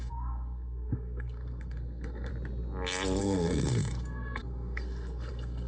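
Plastic honey-bear squeeze bottle being squeezed over a mug, letting out a loud squeak that falls in pitch for about a second, midway through. A steady low hum runs underneath.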